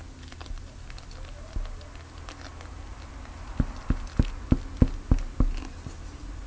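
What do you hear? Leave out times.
Silicone spatula stirring and folding shaving-foam slime in a glass bowl: soft wet squishing and scraping.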